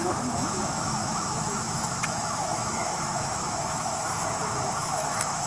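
Steady high-pitched drone of insects with a dense chirring underneath, and a single faint click near the end.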